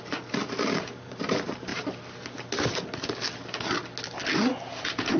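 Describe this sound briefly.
Scissors cutting through clear packing tape on a cardboard box: an irregular run of snips, crackles and tape tearing, with the cardboard rustling under the hands.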